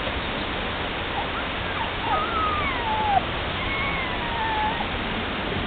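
Papillon puppy whining: a few thin, high whimpers, with the longest sliding down in pitch about two seconds in and another held and falling slightly near the middle, over a steady background hiss.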